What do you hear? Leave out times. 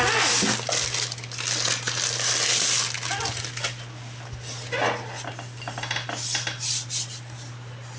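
Plastic bag crinkling as a handheld tire inflator is pulled out of it and handled.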